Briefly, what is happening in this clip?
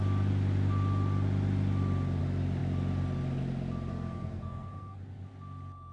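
Moffett truck-mounted forklift's engine running while the machine drives, its pitch rising and falling, with its backup alarm beeping steadily.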